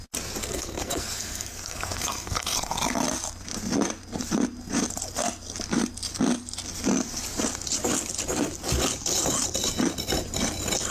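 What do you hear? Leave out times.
Thick, snowy freezer frost crunching as it is scraped and broken up by hand, a rapid series of short crunches one after another.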